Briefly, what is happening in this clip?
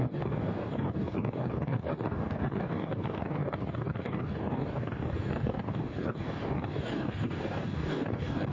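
Steady wind rumble over the microphone of a motorcycle riding at speed, with the bike's engine and road noise running underneath.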